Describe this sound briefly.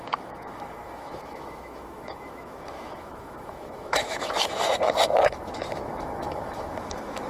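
Wind buffeting a bicycle-mounted microphone while riding, with road traffic going by.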